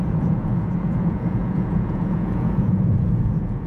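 Steady rumble of a car's engine and tyres on a wet road, heard from inside the moving car.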